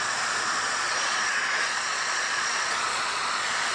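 Electric heat gun running steadily, a hiss of blown hot air with a thin high whine over it, warming vinyl wrap film so it molds to a curve.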